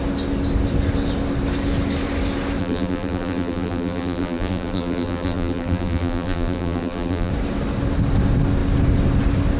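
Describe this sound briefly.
Tour boat's engine running with a steady hum over a low rumble.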